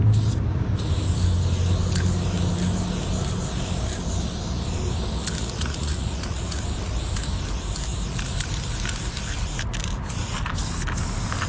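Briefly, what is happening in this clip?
Aerosol spray paint can hissing in long bursts with a few short breaks, over a steady low rumble.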